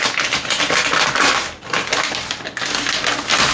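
A paper mailing envelope crinkling and crackling in quick, dense runs as hands pull it open, loudest a little under halfway through.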